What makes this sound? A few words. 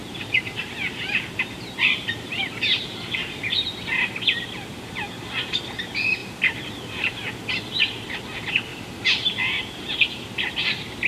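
bird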